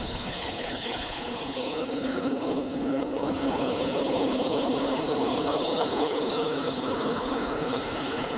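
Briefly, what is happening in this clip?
Small turbine engine of a large radio-controlled scale model jet, an L-39 Albatros, spooling up, its high whine climbing steadily in pitch.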